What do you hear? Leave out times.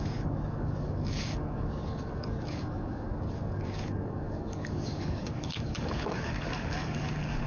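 Braided fishing line being pulled by hand off a backlashed baitcasting reel.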